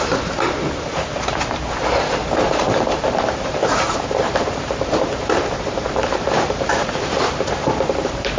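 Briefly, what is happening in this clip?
Hands rubbing and smoothing the leather seat of a saddle: soft, irregular scuffing and rustling of leather, with a few sharp clicks.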